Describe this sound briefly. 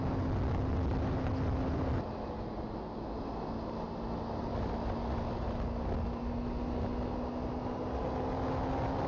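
2015 Kawasaki Ninja 250's parallel-twin engine running under way.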